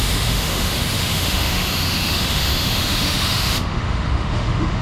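Aerosol can of brake cleaner spraying in one long hiss of about four seconds that stops sharply, over a steady low rumble.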